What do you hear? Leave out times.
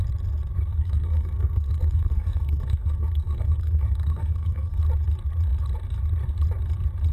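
Mountain bike riding down a rough dirt trail: a heavy, steady rumble of wind and trail vibration on the bike-mounted camera's microphone.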